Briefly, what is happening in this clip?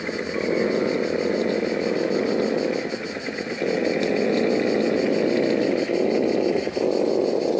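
Vaterra Ascender RC rock crawler's electric motor and geared drivetrain whining as it crawls over rocks, the whine surging and easing with the throttle.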